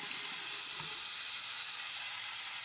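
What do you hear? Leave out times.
Bathroom sink faucet running.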